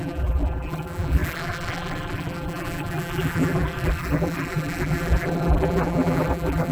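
Motorcycle engine running steadily while riding along, with a rushing, buffeting noise like wind on the microphone building up from about three seconds in.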